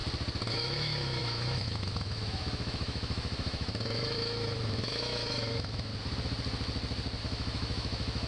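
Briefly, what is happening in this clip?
Honda XR600's single-cylinder four-stroke engine running steadily.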